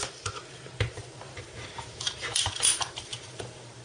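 Small screws being unscrewed from a metal hard-drive tray with a screwdriver: scattered light metallic clicks and scraping, with two sharper clicks a little after two and a half seconds in.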